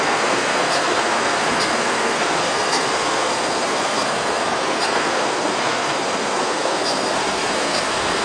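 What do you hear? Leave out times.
Mountain stream's steady rush of running water.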